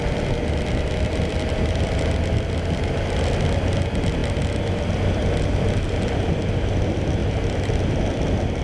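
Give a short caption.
Suzuki GSX1400 inline-four motorcycle engine under way, with a heavy rush of wind and road noise at motorway speed.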